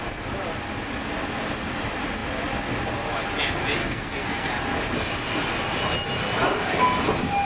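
Walt Disney World monorail car in motion, heard from inside the cabin: a steady low rumble of the train running along its track.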